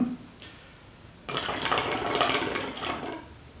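Water bubbling in a hookah's glass base as air is drawn through the hose, starting about one and a half seconds in and lasting about two seconds. This is an air-tightness test of the pipe, done with the bowl off and the water filled high.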